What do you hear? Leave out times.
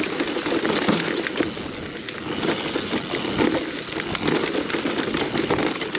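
Mountain bike descending a rough enduro trail over roots and rocks: a steady rushing rattle of tyres on dirt, broken by many sharp knocks and clatters from the bike.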